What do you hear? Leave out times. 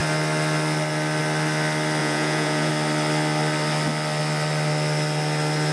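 Engine of a motorised raft running steadily at one constant pitch, loud and close.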